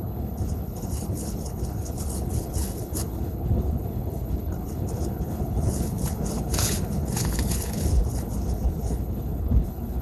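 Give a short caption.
Paintbrush bristles scrubbing across dry, weathered wooden shingles in runs of quick scratchy strokes, over a steady low rumble.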